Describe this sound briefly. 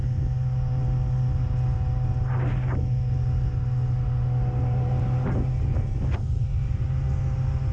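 Yamaha XJ6N's 600 cc inline-four engine running steadily at cruising speed, heard from on the bike with road and wind noise underneath.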